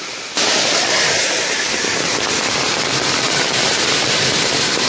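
Rain-swollen drain rushing in heavy rain: a steady hiss of water that gets abruptly louder about half a second in, with scattered raindrop ticks through it.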